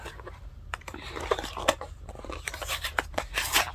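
A small paperboard box of plastic bandages being pulled and torn open by hand: scratchy tearing and crackling of cardboard with sharp clicks, in two busier stretches, the louder one near the end.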